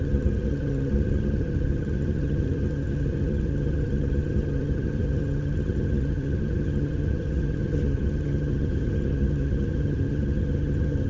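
A machine running steadily with a loud, even low hum that holds the same pitch throughout.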